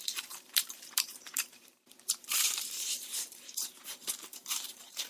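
Close-miked chewing of crispy rice-batter fried chicken: a run of sharp crunches, with a denser stretch of crunching about two seconds in.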